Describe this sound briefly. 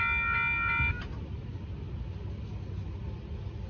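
Railroad crossing bell ringing in a fast, even rhythm.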